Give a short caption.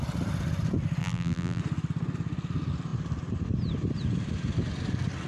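An engine running steadily, with a rapid, even low beat; a few short high chirps sound over it.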